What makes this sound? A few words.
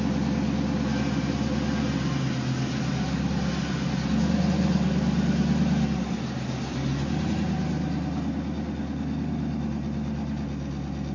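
car engine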